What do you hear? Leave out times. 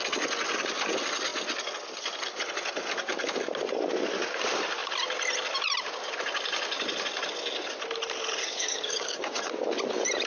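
Stiff brush scrubbing a wooden deck floor in quick back-and-forth strokes, scratchy and rapid.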